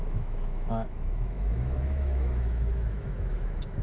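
Car engine running, heard from inside the cabin, its low drone growing louder for a second or two in the middle as it takes up load, typical of the car pulling away.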